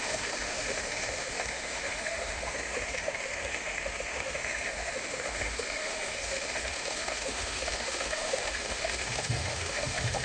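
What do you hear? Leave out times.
Shallow stream trickling steadily over stones.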